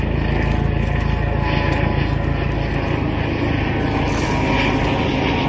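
A steady low rumble that stays even throughout, like engine or wind noise.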